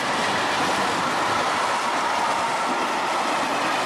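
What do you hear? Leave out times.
Freight train of covered sliding-wall wagons and flat wagons rolling past, a steady loud rumble of wheels on rail with faint wavering high tones over it.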